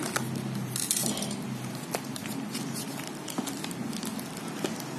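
Scissors snipping clear plastic packing tape over a sheet of cardboard, with a louder rasp about a second in, then the tape crinkling and the cardboard crackling as a hand presses the tape down.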